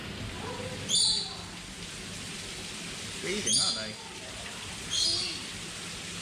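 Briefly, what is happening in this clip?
A bird chirping.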